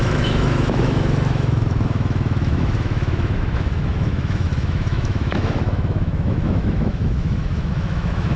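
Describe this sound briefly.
Motorcycle engine running steadily while riding, a continuous low drone with road noise, broken by a few sharp clicks.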